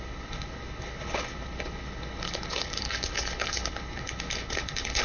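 Foil wrapper of a Japanese Pokémon card booster pack being torn open and crinkled by hand. It is faint at first, then crackles in a quick run from about halfway, with the loudest tear near the end.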